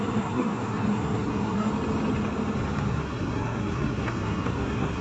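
Loaded goods truck cruising on a highway, heard from inside the cab: a steady mix of engine hum and road noise.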